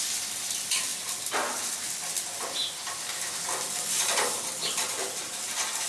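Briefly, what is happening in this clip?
Food sizzling on a gas grill, with metal tongs clicking and scraping against the grill grate now and then as the pieces are turned.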